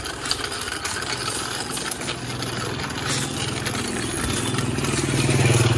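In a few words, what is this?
vehicle engine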